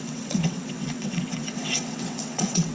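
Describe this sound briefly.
Screwdriver turning out the grip screw of an old top-break revolver: light scraping and small metal clicks of the blade in the screw slot and the wooden-and-metal grip parts being handled, over a steady low hum. A few sharper clicks.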